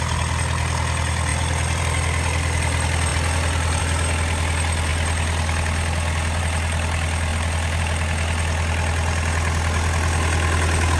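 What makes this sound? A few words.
mower engine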